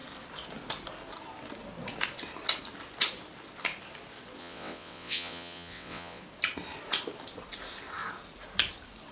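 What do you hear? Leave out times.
Close-up wet chewing and lip-smacking of two people eating rice and pork curry with lettuce.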